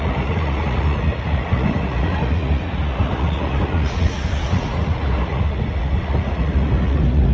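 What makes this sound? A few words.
train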